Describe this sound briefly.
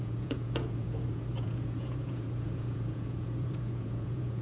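Steady low hum with a few light clicks and taps from a plate being set down and a plastic ketchup squeeze bottle being handled and squeezed.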